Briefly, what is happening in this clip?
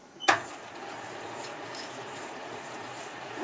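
Metal lathe starting up.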